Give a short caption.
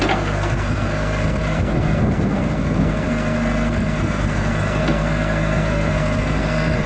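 Diesel engine of a small Caterpillar tracked excavator running steadily while the levers are worked, its tone shifting slightly as the hydraulics take load. Short sharp knocks come now and then, about a dozen in all.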